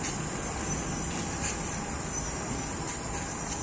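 Crickets chirring faintly and steadily over low background noise.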